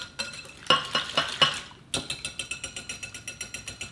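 Wire whisk beating a wet oat, milk and egg batter in a glass bowl, its wires clinking against the glass: a few scattered clinks at first, then from about two seconds in a fast, even run of clinks, several a second.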